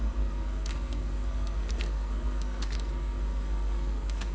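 A few computer mouse clicks, several in quick pairs, over a steady low electrical hum.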